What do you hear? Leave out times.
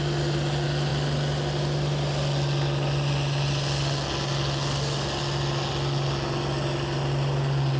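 International Harvester 1566's turbocharged six-cylinder diesel engine running hard under full load, dragging a tractor-pull sled at steady engine speed.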